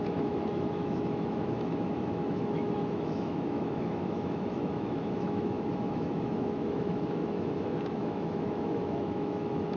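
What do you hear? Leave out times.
Airbus A320 cabin noise on the descent to landing: a steady rush of engine and airflow noise heard from a seat over the wing, with two steady hums, one low and one higher, running through it.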